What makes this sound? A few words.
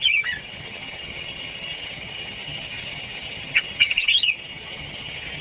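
bulbul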